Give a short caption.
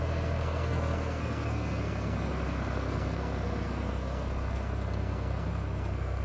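Ford 3600 tractor's three-cylinder diesel engine running steadily as the tractor drives across tilled ground.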